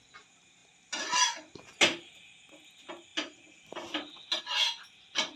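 Kitchen utensils clinking and scraping on a roti griddle, in irregular short strokes, with one sharper clank about one and a half seconds in.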